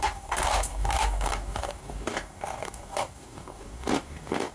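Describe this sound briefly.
Close-miked biting and chewing of a white chalk bar.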